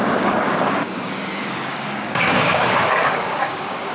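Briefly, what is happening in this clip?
Consumer 5-inch reloadable canister firework shells being fired.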